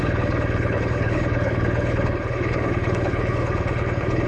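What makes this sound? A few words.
motorcycle engine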